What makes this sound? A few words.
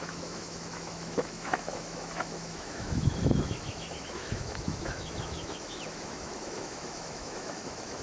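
goat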